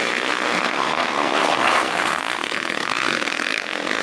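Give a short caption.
Motocross bikes racing past on a dirt track, several engines revving hard, their pitch rising and falling continuously as riders accelerate and back off through the corners and climbs.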